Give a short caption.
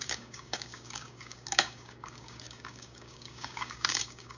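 German shorthaired pointer chewing dried dog treats: scattered crunches and clicks with pauses between them.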